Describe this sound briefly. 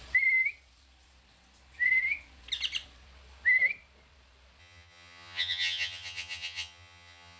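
Pet green parakeets calling.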